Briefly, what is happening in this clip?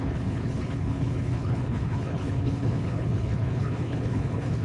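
Semi-truck heard from inside the cab while cruising on the highway: a steady low engine and road rumble.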